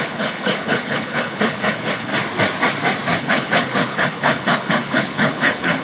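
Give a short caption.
NSW C35 class steam locomotive 3526 working hard as it approaches.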